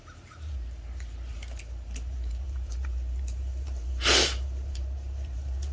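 A low steady hum comes on about half a second in and stays, with faint scattered light ticks. A little past halfway, one short sharp snort of breath is the loudest sound.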